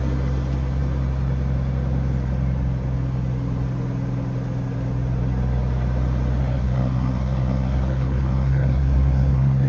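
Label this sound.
truck engine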